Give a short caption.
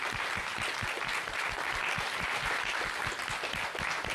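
Audience applause: many people clapping steadily together.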